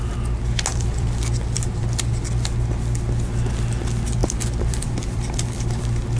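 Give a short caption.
A stack of Topps Heritage baseball cards being thumbed through by hand.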